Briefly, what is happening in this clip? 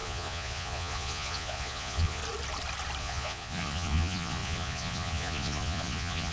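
Shallow rocky stream trickling steadily.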